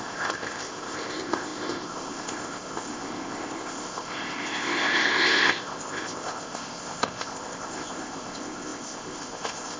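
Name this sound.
insect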